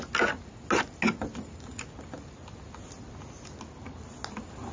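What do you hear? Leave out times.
Metal spoon clinking and scraping against an aluminium British Army mess tin as the food in it is stirred.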